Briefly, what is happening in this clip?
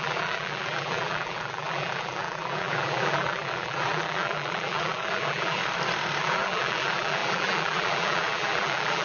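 Vintage racing motorcycle engines running in a steady drone with small swells.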